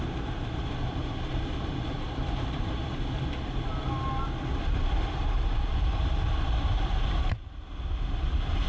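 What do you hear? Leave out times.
Steady loud drone of a light aircraft's engine and propeller, mixed with wind rushing past the open jump door, heard from inside the cabin.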